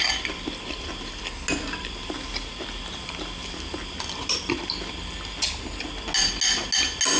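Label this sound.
cutlery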